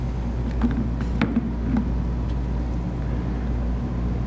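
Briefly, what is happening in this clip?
Steady low hum with a few light clicks and knocks from a metal probe and a plastic brain model being handled.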